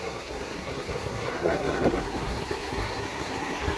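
Surf breaking on the shore mixed with wind buffeting the phone's microphone: a steady rushing noise with an uneven low rumble. A faint short high-pitched call sounds twice near the middle.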